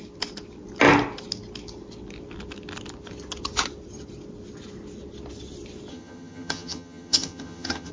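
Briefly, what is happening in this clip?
A T10 Torx screwdriver turning small screws to fasten handle scales onto a fixed-blade knife.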